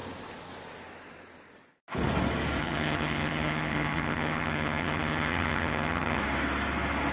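A fainter outdoor noise fades out about two seconds in. After a brief break, a louder, steady low rumble of road traffic begins.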